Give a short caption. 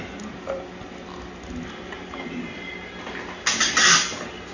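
A glass jar being handled as its lid is put on.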